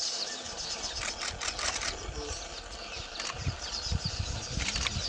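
Outdoor wildlife ambience of many birds chirping, with a few sharp clicks and a low rumble underneath.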